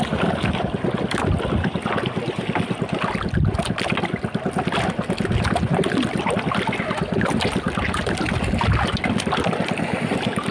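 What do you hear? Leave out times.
Waves slapping and lapping against a small wooden fishing boat on a choppy sea, with wind buffeting the microphone and scattered small knocks from the boat.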